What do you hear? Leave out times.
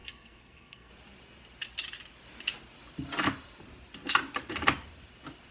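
Light clicks and taps of small hard parts as a red dot sight's mount is handled and fitted onto an airsoft rifle's top rail, coming in short clusters with pauses between.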